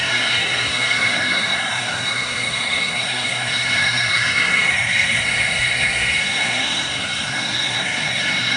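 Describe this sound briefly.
Rotary polisher with a double-sided wool pad running at about 2,000 RPM, compounding oxidised gel coat on a boat hull.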